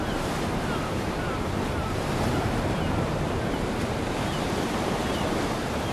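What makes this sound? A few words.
ocean waves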